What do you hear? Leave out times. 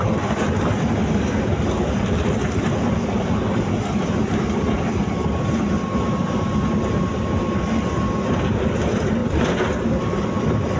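A vehicle driving steadily along a paved highway, its road and engine noise running at an even level.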